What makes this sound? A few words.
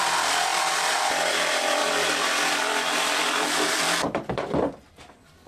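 jigsaw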